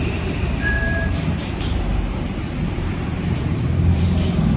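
Low steady rumble of road traffic, swelling about three and a half seconds in, with a short faint beep about half a second in.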